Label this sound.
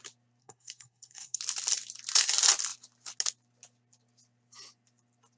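foil wrapper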